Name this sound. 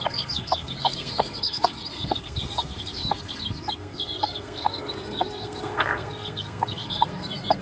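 chicks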